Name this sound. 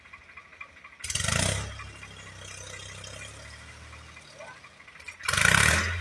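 tractor engine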